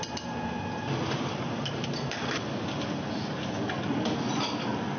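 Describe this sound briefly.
Restaurant kitchen at work: repeated clinks and knocks of metal utensils against bowls and pots over a steady hum.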